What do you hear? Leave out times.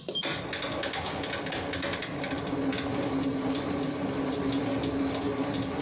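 SIEG SC4 mini lathe running under power with a steady hum from its motor and gear train, over fine ticking, as the threading tool takes a light pass on an M10 × 1.5 thread.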